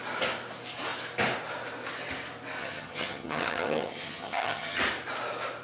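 Burpees on an exercise mat over a wooden floor: a few irregular thumps as the hands and feet land and push off.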